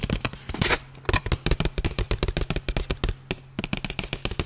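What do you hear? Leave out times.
Fingers tapping, scratching and crinkling a plastic blister pack with a cardboard backing, held right at the microphone: a dense run of rapid clicks and rustles.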